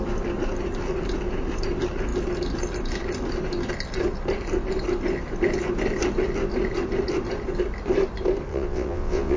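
Citrus juice dripping and trickling through a fine metal mesh strainer into a glass jar, with light scrapes and small clicks of a wooden spoon pressing the pulp against the mesh.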